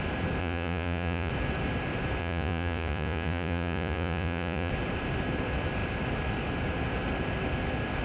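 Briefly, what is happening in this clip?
Camera drone in flight: its motors and propellers running steadily, a constant hum with a few high, unchanging whining tones over a rushing noise.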